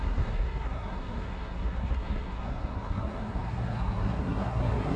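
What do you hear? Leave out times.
Wind and road noise while riding a bicycle.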